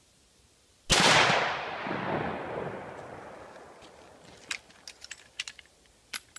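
A single rifle shot about a second in, its echo rolling away through the woods for about three seconds. Later come several small, light clicks.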